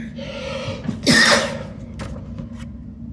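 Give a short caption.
A man coughing.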